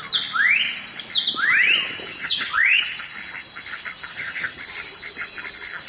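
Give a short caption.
A steady, high-pitched insect drone with a fast pulse, with a bird giving sweeping, falling whistled calls.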